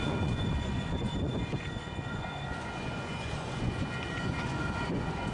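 Freight train rolling past: a steady, heavy rumble of locomotives and cars on the rails, with thin steady high tones held over it.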